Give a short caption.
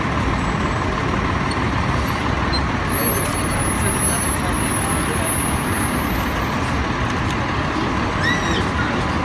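Steady city street traffic noise with people talking in the background.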